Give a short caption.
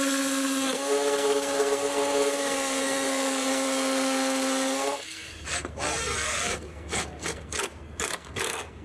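Cordless drill with a masonry bit boring through a treated 2x4 into concrete block.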